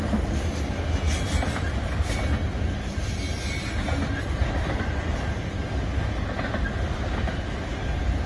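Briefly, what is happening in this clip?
Freight train of auto rack cars rolling steadily past, with the rumble of steel wheels on rail and wheels clacking over the rail joints. A faint high wheel squeal runs beneath it.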